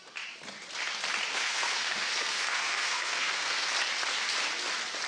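Audience applauding, starting about a second in and fading near the end.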